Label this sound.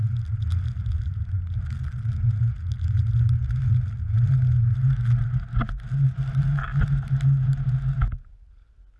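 wind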